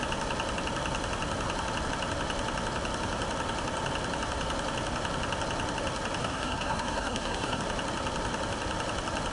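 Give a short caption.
A 9.5mm cine projector running steadily: an even mechanical whirr from its motor and film transport, with a few steady hums.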